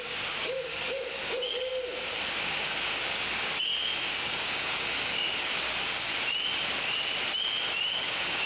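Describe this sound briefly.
An owl hooting.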